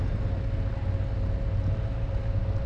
Jupiterkade, Binckhorst, Den Haag - work by canal
drones from digging machines on opposite bank, voices, singing, birds. Soundfield Mic (Blumlein decode from Bformat) Binckhorst Mapping Project
Jupiterkade, Laak, The Netherlands, 28 February